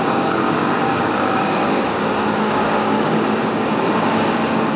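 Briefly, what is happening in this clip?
Motorcycle engine running steadily at cruising speed while riding, under a constant rush of wind noise.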